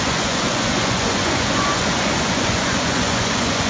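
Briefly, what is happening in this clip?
Waterfall cascading in small tiers over rock into a pool: a steady, even rush of falling water.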